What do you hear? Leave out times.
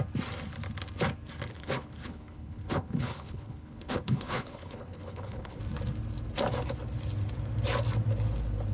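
Hands squeezing, folding and stretching soft fluffy slime: faint, irregular crackles and small pops as air pockets burst.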